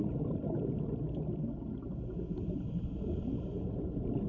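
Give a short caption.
Underwater sound of scuba diving: a steady low rumble.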